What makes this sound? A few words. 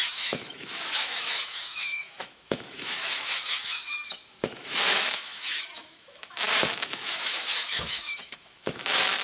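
firework cake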